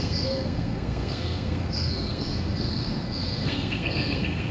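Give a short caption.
Birds singing outdoors in tropical gardens: short high chirps and whistled phrases.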